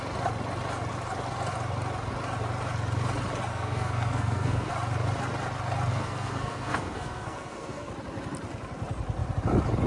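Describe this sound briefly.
Motorcycle engine running at a steady low drone while riding.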